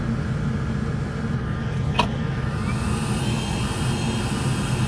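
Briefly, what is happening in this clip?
Hot air rework station blowing a steady rush of air with a low fan hum, used to reflow solder and seat a replacement pin on a CPU pad.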